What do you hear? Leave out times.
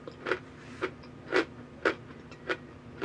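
Hard cornstarch chunks being bitten and chewed.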